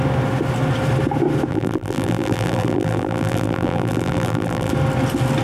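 Steady hum of the battleship USS Missouri's machinery and ventilation in a below-decks fire-control compartment, with a constant mid-pitched tone over a low drone and faint scattered ticks. The sound briefly cuts out near the start and again about two seconds in.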